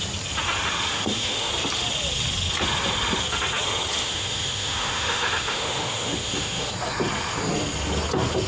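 Insects droning in a steady high pitch. The lower of the two drones stops about seven seconds in. Faint scattered clicks run through it, and there is one sharp knock about eight seconds in.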